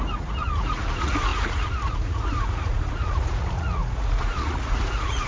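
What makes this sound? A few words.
wind noise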